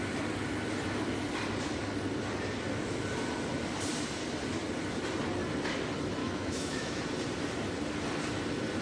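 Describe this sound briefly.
A GHD Hartmann Automat PP 30 pillow packaging machine running, with its plastic mesh infeed belts.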